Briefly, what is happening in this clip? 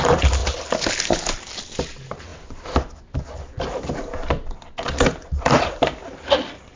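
Clear plastic shrink wrap being torn and stripped off a trading card box by hand: irregular crinkling and crackling of the plastic, with a few sharper clicks as the box is handled.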